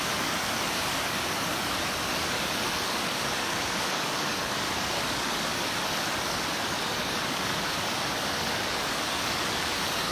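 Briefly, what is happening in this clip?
Water pouring over the stepped weirs of a concrete fish ladder: a steady, unbroken rush of white water.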